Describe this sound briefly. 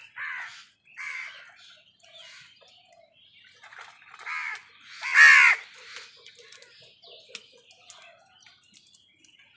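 A flock of house crows cawing.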